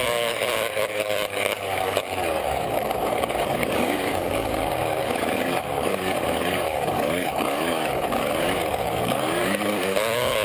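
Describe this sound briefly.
125 cc two-stroke motocross bike engine being ridden hard, its pitch repeatedly rising and dropping as the throttle opens and closes.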